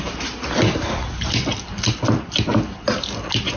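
Roasted sweet potato cubes being mashed by hand in a glass bowl: a run of irregular knocks and clicks, roughly two a second, as the utensil strikes the food and the glass.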